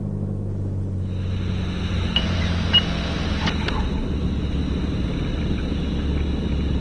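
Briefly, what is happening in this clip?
Inside the cockpit of a Beechcraft Bonanza, its piston engine and propeller running at low power in a steady drone that sags slightly in pitch as the power comes off in the flare.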